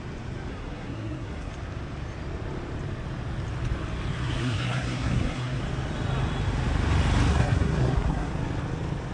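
Street traffic of motorbike engines running nearby, a steady drone that swells louder about six and a half to seven and a half seconds in, as if one rides close by.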